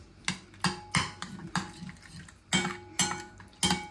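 A utensil clinking against a bowl while stirring a chopped tomato, garlic and olive-oil mixture: a run of irregular clinks, some ringing briefly, with a pause of about a second in the middle.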